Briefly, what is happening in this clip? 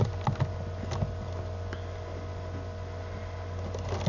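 Typing on a computer keyboard.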